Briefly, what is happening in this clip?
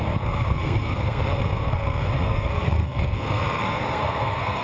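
Loud rushing wind over the camera microphone in skydiving freefall.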